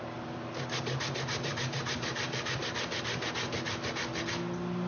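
Peeled cassava root grated by hand on a metal grater over a stainless steel bowl: quick, even rasping strokes, about six a second, starting about a second in and stopping about four and a half seconds in.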